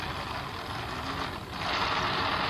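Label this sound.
model boat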